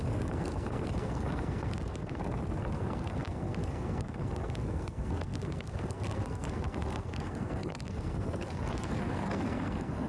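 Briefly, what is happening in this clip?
Hurricane wind buffeting the microphone, with driving rain.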